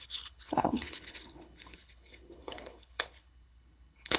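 Plastic pouch of liquid glitter crinkling as it is handled and torn open at the top, in scattered faint crackles with one sharp click near the end.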